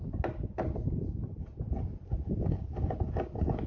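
Hand screwdriver turning screws out of the plastic wheel housing of a cordless cylinder lawn mower: irregular small clicks and scrapes of the driver tip working in the screw heads.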